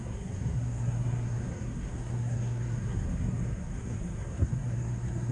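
Steady low machine hum with a faint, steady high whine above it, and one light knock near the end.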